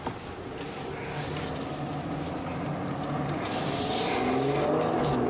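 Porsche Cayenne Coupe's six-cylinder engine heard from inside the cabin as the car accelerates: the engine note grows louder and rises in pitch from about three and a half seconds in. A few light clicks near the start.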